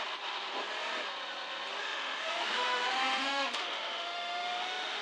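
Onboard sound of a Citroën C2 R2 Max rally car's four-cylinder engine under power on a snow stage, with tyre and road hiss. The revs climb, and about three and a half seconds in there is a click and the pitch drops as it shifts up from second gear. The engine then pulls on at a steady note.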